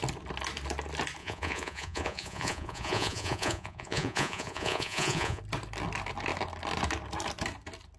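Plastic action-figure packaging crinkling and clicking as it is handled: a dense run of small taps and rustles that eases off near the end.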